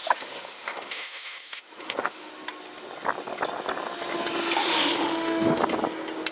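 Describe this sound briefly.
Scattered clicks and clinks of a metal catalytic-converter shield being handled and pressed against a car's underbody.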